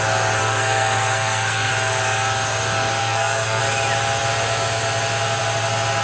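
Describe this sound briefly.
A steady, unchanging hum made of several steady tones, with a low tone strongest, from an unseen motor or engine.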